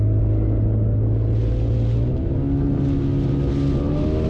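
Speedboat engine running under way. Its note shifts a little higher about halfway through. A rushing hiss swells twice over it.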